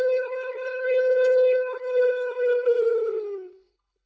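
A man's voice, processed by a voice filter, holding one long, loud, steady note that sags in pitch and dies away about three and a half seconds in. A single sharp click about one and a half seconds in.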